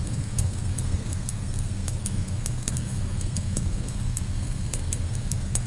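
Felt-tip marker writing numbers on paper: a run of short, light strokes, a few per second, over a steady low hum.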